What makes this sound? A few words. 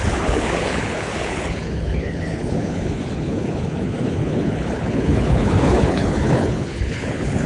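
waves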